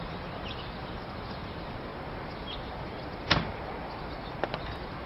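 A door bumps once, loudly, about halfway through as a glass-paned door onto a wooden deck is worked. A couple of light footsteps on the deck follow near the end, over a steady outdoor background hiss.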